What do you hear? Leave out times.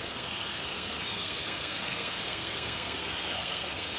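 Small quadcopter drone's motors and propellers whining in flight, a steady high-pitched whine that wavers slightly in pitch as it hovers and drifts.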